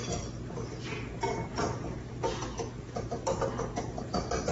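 A whisk faintly ticking and clicking against a mixing bowl in quick, irregular strokes as dry flour is stirred together.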